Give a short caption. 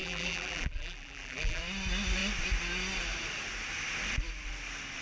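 Dirt bike engine revving hard and dropping back again and again as the rider accelerates, shifts and brakes around a motocross track, with wind buffeting the helmet-mounted microphone.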